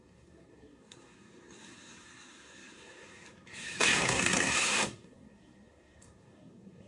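A power tool whines quietly for a couple of seconds, then runs loudly for just over a second before cutting off.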